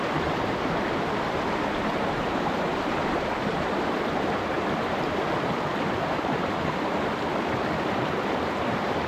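Mountain stream rushing steadily over rocks in a shallow riffle, a continuous even rush of water.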